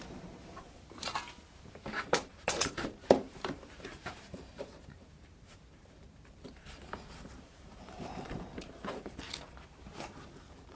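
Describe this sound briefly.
Hands handling a leather sheath and small tools on a cutting mat.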